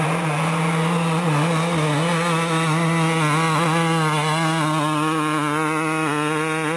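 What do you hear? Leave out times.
Dirt bike engine revving hard up a steep dirt hill climb, the throttle rising and falling in quick waves.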